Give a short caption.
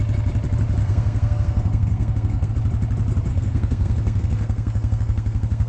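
KTM 450 four-stroke enduro bike idling with a steady, even firing pulse, alongside other dirt bikes idling.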